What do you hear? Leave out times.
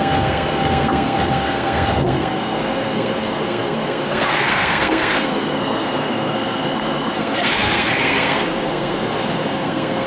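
Miyano LE-31 CNC lathe running under a test program, its spindle turning with a steady high whine and hum.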